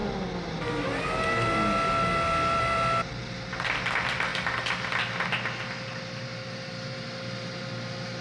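Motor-driven machinery: a whine falls in pitch as it winds down, then a motor spins up to a steady high whine that cuts off abruptly a little over two and a half seconds in. A burst of rapid clattering clicks follows, then a steady hum to the end.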